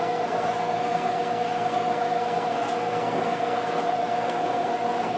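Furnace blower with a capacitor-run motor running steadily, a constant hum with a high steady whine, its inlet fully blocked to simulate dirty filters, which pushes the run capacitor's voltage above its 370-volt rating.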